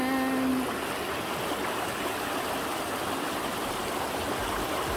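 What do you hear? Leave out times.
Shallow river rushing steadily over rocks and riffles, a constant hiss of moving water.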